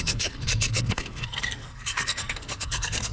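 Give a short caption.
Aerosol spray can of Rust-Oleum filler primer hissing as it is sprayed, with two louder surges of hiss, over a steady low rumble.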